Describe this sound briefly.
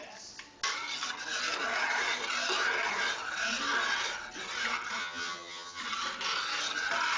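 Metal spoon stirring liquid in a stainless steel saucepan, scraping steadily against the pan's bottom and sides, with a few sharper clinks against the pan.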